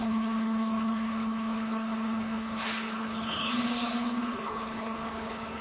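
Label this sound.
hydraulic baler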